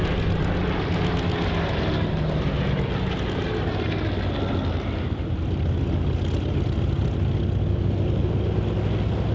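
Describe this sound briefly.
Propeller-driven Corsair F4U-7 with its Pratt & Whitney R-2800 radial engine, running loudly through a flypast.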